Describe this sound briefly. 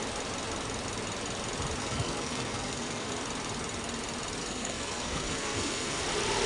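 Subaru Legacy Touring Wagon 2.5i's EJ25 2.5-litre flat-four idling.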